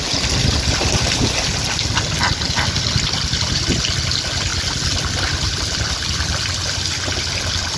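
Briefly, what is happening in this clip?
Water splashing and trickling as white domestic ducks bathe in a shallow pool, dipping and flapping, over a steady run of water.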